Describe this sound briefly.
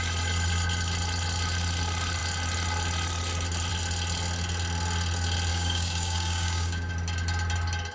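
Homemade desi air cooler's fan motor running loud, with a strong steady hum and several high whining tones.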